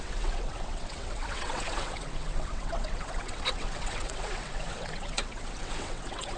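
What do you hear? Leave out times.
Wind and river water around a small fishing boat.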